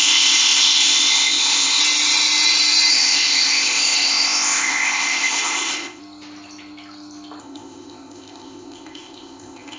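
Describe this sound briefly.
Kitchen knife blade ground against the coarse grinding wheel of a Tormek sharpener, grinding the bevels and setting the edge apex.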